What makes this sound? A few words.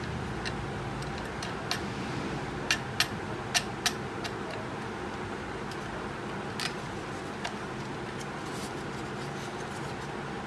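handling noise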